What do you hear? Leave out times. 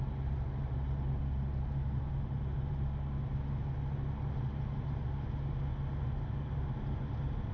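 Engine drone and road noise inside the cabin of a 1992 Volvo 240 with a 2.3-litre B230FK turbocharged four-cylinder, cruising at a steady speed. The low engine hum stays even throughout, with no revving.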